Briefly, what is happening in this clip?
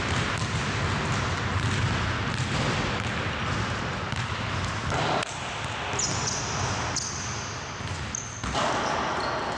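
A basketball dribbled and bouncing on a hardwood gym floor in irregular bounces.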